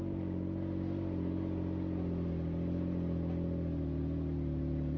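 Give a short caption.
Recovery truck's engine running under steady load while towing a pickup up a slushy snow road. The revs rise and fall several times.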